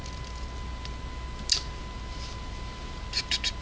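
A single sharp computer-mouse click, then a quick run of fainter clicks near the end, over a steady low electrical hum with a constant thin high tone.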